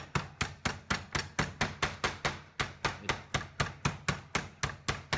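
Wooden meat mallet pounding a chicken breast flat through plastic film, a rapid, even series of thuds at about four to five blows a second.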